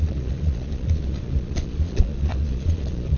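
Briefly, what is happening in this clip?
Steady low rumble of wind buffeting the microphone, with irregular sharp clicks and knocks scattered through.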